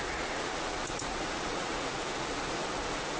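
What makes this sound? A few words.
computer mouse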